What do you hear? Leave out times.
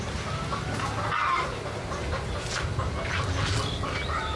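Chickens clucking.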